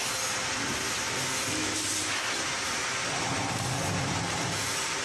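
Vertical form-fill-seal pouch packing machine running with steady mechanical noise, and a short hiss of air about one and a half seconds in.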